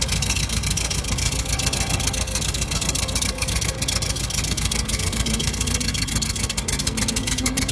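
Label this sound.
car engine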